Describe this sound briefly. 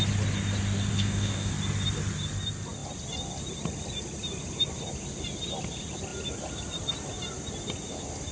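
Insects chirping steadily.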